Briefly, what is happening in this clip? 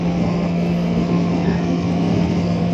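Steady running noise of an electric commuter train heard from inside the carriage, with a constant hum under it.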